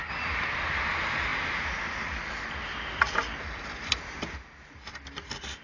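Footsteps crunching and rustling through dry fallen leaves over a steady low rumble on the microphone. The rustling stops about two-thirds of the way through, and a few light clicks and knocks follow as the wooden recurve bow is handled and stood against a tree.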